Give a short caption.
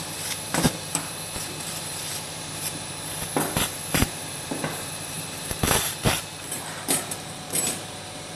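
Steady operating-theatre hum.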